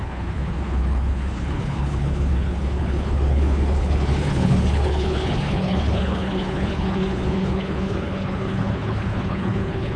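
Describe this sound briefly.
Road traffic: vehicle engines running and passing steadily.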